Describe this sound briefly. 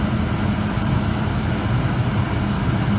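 Idling car heard from inside the cabin: a steady low hum, even throughout.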